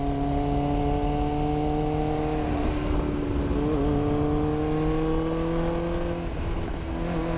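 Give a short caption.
Suzuki sport motorcycle engine pulling along the road, its pitch climbing under throttle and dropping sharply at each gear change or roll-off, several times over.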